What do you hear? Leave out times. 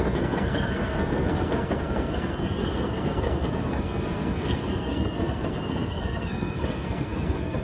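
New York City subway train running on elevated track.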